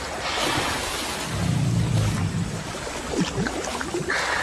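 Water splashing and churning as Nile crocodiles jostle in shallow river water, with a low rumble about one and a half seconds in.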